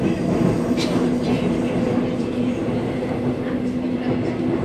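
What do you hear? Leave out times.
Seoul Metro Line 2 train, heard from inside the car while running between stations: a continuous rumble of wheels on rail under a steady hum from its Mitsubishi-based IGBT VVVF traction drive, growing slightly louder.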